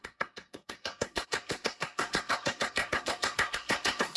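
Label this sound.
clapping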